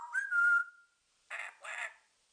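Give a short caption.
African grey parrot whistling.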